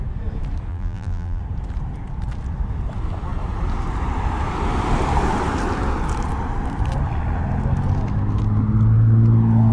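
A car driving past on the street: its road noise swells to a peak about halfway through, then fades. Near the end a deeper steady engine hum from a vehicle comes up.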